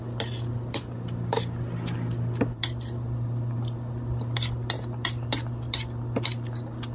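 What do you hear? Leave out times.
Metal spoon and fork clinking and scraping against a ceramic plate while eating rice, many sharp irregular clicks over a steady low hum.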